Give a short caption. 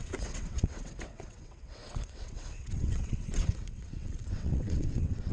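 Mountain bike riding fast down rough singletrack: tyre noise, knocks and rattles of the bike over rocks and turf, under heavy wind rumble on the microphone.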